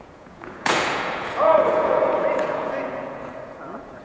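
A sudden loud burst of noise about a second in, during a longsword fencing exchange, slowly dying away in the hall's echo, followed by a long held shout that fades out.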